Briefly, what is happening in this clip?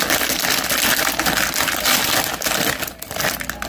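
A plastic snack bag crinkling as it is handled, a continuous run of quick crackles.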